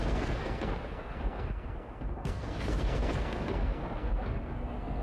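Deep, continuous rumbling with heavy booms, like rolling thunder.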